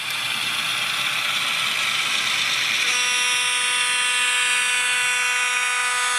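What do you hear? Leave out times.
Sound-decoder audio from an N scale model of an E5A diesel streamliner as it runs: a steady diesel engine sound.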